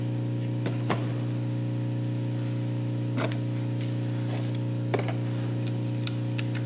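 A steady electrical hum, with a handful of short, scattered metallic clicks and taps from a socket and ratchet as the oil drain plug is put back into the oil pan.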